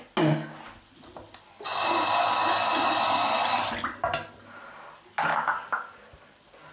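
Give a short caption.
Toothbrushing at a bathroom sink.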